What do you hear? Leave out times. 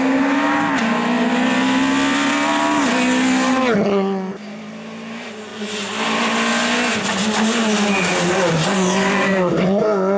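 Rally car engine revving hard on full throttle, its pitch climbing and dropping back again and again as it shifts up through the gears. Several passes are cut together, so the sound changes abruptly a few times.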